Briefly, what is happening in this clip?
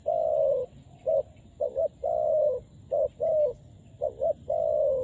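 Dove cooing over and over.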